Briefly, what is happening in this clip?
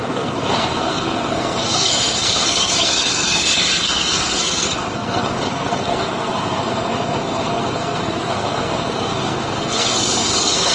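Homemade engine-driven circular saw bench ripping a hardwood log lengthwise.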